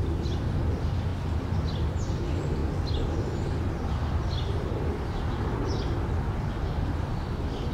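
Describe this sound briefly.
Outdoor summer ambience.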